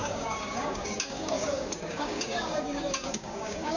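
Large knife knocking and scraping against a wooden log chopping block as rohu fish is cut, irregular sharp knocks over a busy clattering background.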